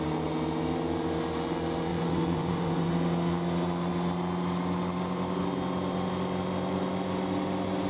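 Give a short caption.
Motorcycle engine of a propeller drive system running and turning the propeller. It runs steadily.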